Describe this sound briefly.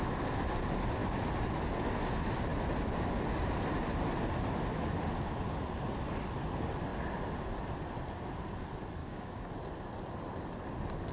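Wind rushing over the microphone of a bicycle-mounted camera.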